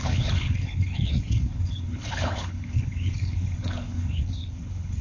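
Steady low outdoor rumble with faint water sloshing from wading through a river, and a few short, high bird chirps over it.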